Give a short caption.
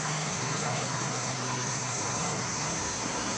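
Propane-powered floor burnisher running steadily as it polishes a vinyl tile floor: a small gas engine at a constant speed with the pad spinning on the floor, its pitch wavering slightly now and then.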